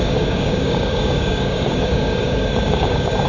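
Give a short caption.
Caterpillar gas turbine of a Sanger race boat running steadily: a jet-like whine of several high, constant tones over a broad rush of noise.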